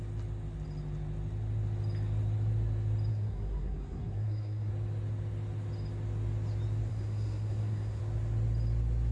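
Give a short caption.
BMW M3 idling steadily with a low, even hum from its Borla exhaust.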